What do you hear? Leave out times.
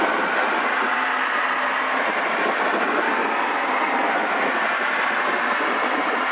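Steady drone of engine, propeller and rushing air inside the cockpit of a Zenith CH750 Cruzer light aircraft in cruise flight, holding an even level without change.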